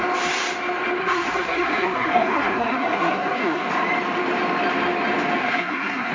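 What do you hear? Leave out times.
DB Class 66 diesel locomotive's EMD two-stroke V12 engine running with a steady drone as it hauls a freight train of steel-coil wagons past, the wagon wheels rumbling over the rails.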